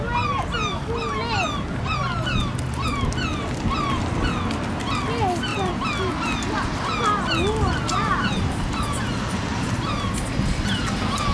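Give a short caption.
A flock of birds calling at once.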